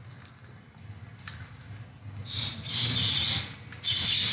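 Computer mouse being worked: a few faint clicks, then two stretches of rapid, high ticking of about a second each, like the scroll wheel being spun to zoom the view.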